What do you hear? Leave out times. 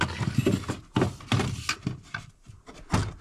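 Cordless drill-driver driving screws through a metal angle bracket into wooden framing.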